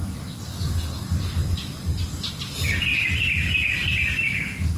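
A songbird twittering: a few short high chirps, then a quick warbling run of notes lasting about two seconds, over an uneven low rumble.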